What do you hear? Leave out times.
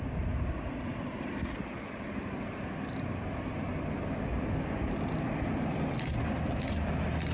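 Diesel-hauled tanker freight train approaching, its rumble and engine note growing steadily louder.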